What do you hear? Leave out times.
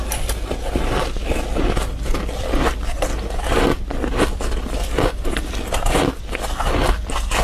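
Close-miked crunching and chewing of shaved frozen milk ice, many irregular crunches in quick succession, with a metal spoon scraping through the ice in a glass bowl. A steady low hum runs underneath.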